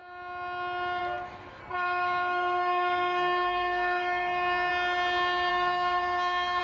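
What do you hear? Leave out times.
WAP-5 electric locomotive's horn: a short honk.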